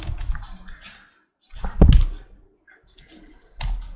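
Computer keyboard keys clicking as text is typed, in short runs separated by pauses. About two seconds in there is one much louder, deeper thump.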